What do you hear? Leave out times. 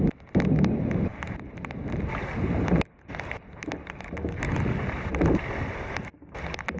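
Rain falling on the upturned camera and its microphone: an uneven patter of drops with sharp ticks, cutting out briefly several times.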